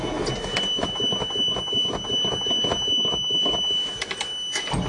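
Starter cranking a cold dump truck engine that will not fire. From about a second in until near the end it is joined by a steady high-pitched tone and rapid, uneven clicking.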